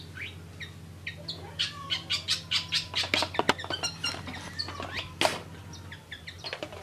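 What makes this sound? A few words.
long-tailed shrike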